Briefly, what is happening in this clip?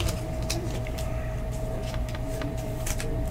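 Trading cards being handled and flipped by hand, giving scattered light clicks and slides, over a steady faint electrical hum.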